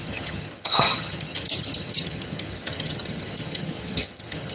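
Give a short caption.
Computer keyboard being typed on.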